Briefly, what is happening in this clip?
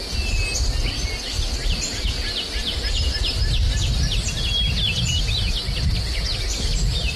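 Birds chirping and trilling over a steady high-pitched insect drone.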